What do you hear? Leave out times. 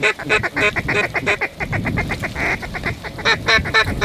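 Ducks and geese quacking and honking in long runs of rapid short notes.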